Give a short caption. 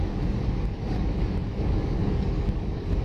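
Airbus A320 cabin noise on the descent for landing: the steady rumble of the jet engines and rushing air, heard from a window seat beside the wing.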